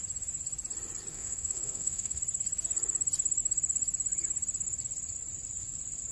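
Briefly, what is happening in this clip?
An insect trilling steadily on one high pitch, with a fine, rapid pulse.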